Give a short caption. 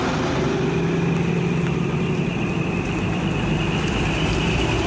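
Large coach buses' diesel engines running as the buses pull out one after another.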